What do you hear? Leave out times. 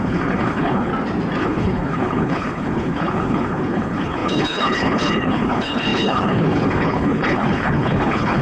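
Archival transport sound recording played from an LP.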